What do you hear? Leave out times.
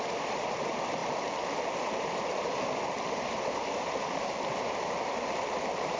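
Shallow river rushing over a stony riffle: a steady, even rush of water.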